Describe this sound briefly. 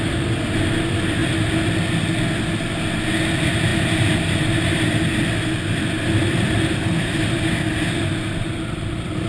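Yamaha WR250 dirt bike engine running under way.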